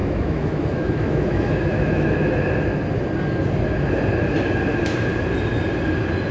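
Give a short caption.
Inside a Taipei Metro C371 steel-wheel metro car as it runs into a station platform: a steady rumble of wheels on rail, with a thin steady whine above it.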